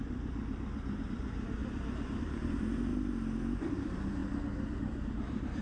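Several motorcycle engines idling together, Harley-Davidson V-twin cruisers among them, with a steady low hum and no revving.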